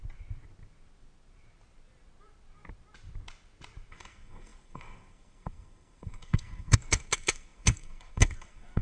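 Paintball markers firing during a firefight: scattered single pops, then a quick string of about seven sharp shots some six and a half seconds in.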